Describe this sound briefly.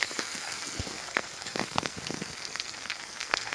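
Rain falling on a wet street and puddles: a steady hiss with many separate drop ticks.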